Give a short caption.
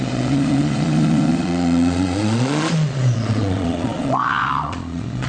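Nissan Bluebird's engine, freshly turbocharged, running and being revved by hand from the engine bay.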